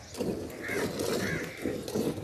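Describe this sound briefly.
Hand-milking of a cow.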